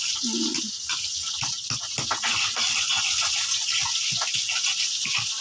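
Pestle crushing and grinding raw chilies, tomato and shallots for sambal in a mortar: irregular knocks and scrapes with a wet squish.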